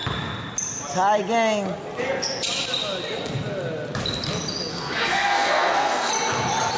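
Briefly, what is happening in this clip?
Basketball game on a hardwood gym floor: the ball bouncing as it is dribbled, sneakers squeaking in quick short squeals, and players' indistinct shouts, all in the reverberant space of a large gym.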